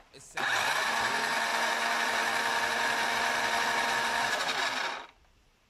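Small electric motor of a kids' electric car driving its plastic reduction gearbox and wheel, run unloaded for a test. It starts abruptly about half a second in, runs at a steady whine and winds down after about five seconds.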